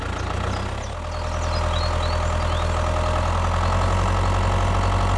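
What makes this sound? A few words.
tractor engine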